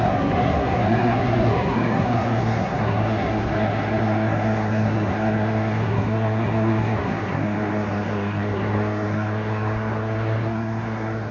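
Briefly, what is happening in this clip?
Timberjack 208D skidder's engine running under load as it drags a hitch of logs away, fading steadily as the machine moves off.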